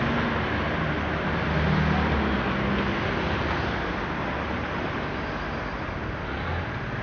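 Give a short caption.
Street traffic at a pedestrian crossing: car engines running.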